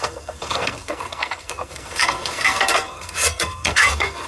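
Light knocks, clicks and rattles of a finned heatsink and its metal mounting plate being handled and turned over with gloved hands, busier in the second half.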